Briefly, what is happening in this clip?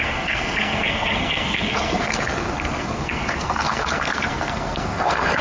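A songbird singing repeated phrases of short high notes and fast trains of rapid notes, with kayak paddle strokes splashing and dripping water now and then.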